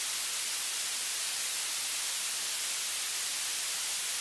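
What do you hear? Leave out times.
Steady, even hiss of recording noise, strongest in the high register and unchanging throughout, with no other sound over it.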